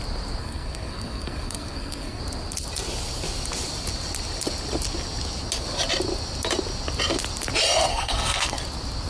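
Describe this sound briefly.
Forest insects chirring in a steady high-pitched drone.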